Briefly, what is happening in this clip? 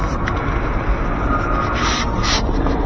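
Steady low rumble of indoor mall ambience while walking.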